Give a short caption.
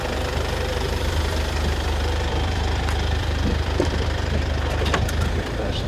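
Mercedes-Benz V-Class van idling with a steady low hum.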